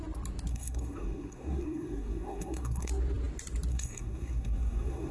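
Plastic back cover of a Samsung Galaxy A31 being pried off by fingernail, its retaining clips snapping loose in a handful of sharp clicks, most of them around the middle.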